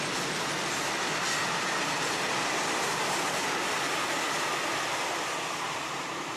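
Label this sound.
freight train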